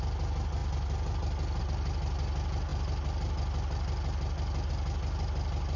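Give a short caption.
1976 Volkswagen Type 1 (Beetle) air-cooled flat-four engine, fitted with twin carburettors, idling steadily. It is heard close up with the engine lid open.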